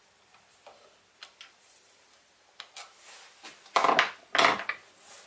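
Small metal tools being handled and set down on a workbench: a few light clicks, then two louder short clatters about three and a half and four and a half seconds in.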